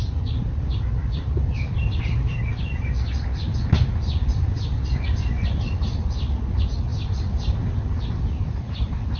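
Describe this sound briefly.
Songbirds chirping and singing over a low steady rumble.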